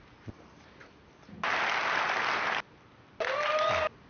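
Keynote audience applauding in two short bursts that start and stop abruptly, each about a second long; a voice whoops from the crowd during the second burst. A faint click comes about half a second in.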